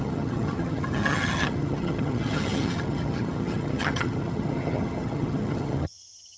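Thin laser-cut wooden layers being slid and settled onto one another, with two short rubbing scrapes and a couple of light wooden clicks over a steady low hum. Near the end there is a brief hiss, a single click, then silence.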